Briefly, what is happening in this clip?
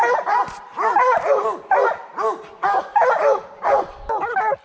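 A pack of bear hounds barking treed at the foot of a tree, many dogs' barks overlapping in dense bursts.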